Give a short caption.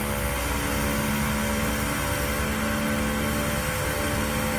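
Car's wheels and drive shaft spinning on a lift, making a steady droning hum with a slight waver in pitch over a low rumble: the noise of a worn bearing in the driveline or wheel hub.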